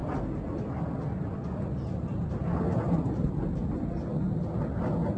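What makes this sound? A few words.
jet aircraft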